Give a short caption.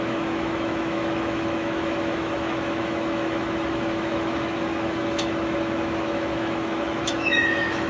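Steady machine hum: fan-like noise with a constant low tone and a fainter higher one.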